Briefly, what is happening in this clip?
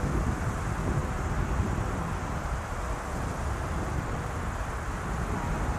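Jet engines of a departing Boeing 737-800 freighter heard from the ground as a steady low rumble, with a faint steady whine in it.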